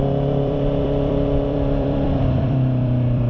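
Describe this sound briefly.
Honda CB650R's inline-four engine running on the move, its pitch climbing and dropping back about half a dozen times with throttle and gear changes, over a steady rush of wind and road noise.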